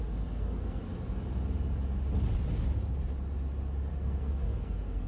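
Steady road and engine rumble of a moving car heard from inside the cabin, swelling slightly about halfway through.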